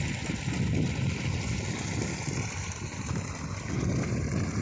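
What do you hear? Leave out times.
Water gushing steadily from an irrigation pipe into a flooded rice paddy, with irregular gusts of wind rumbling on the microphone.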